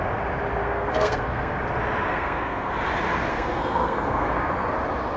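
Four-engined Airbus A380 jet engines running at high thrust on the takeoff roll: a steady, loud jet rumble and roar that swells slightly about two and a half seconds in.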